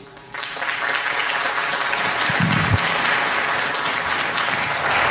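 Studio audience applauding, starting about half a second in.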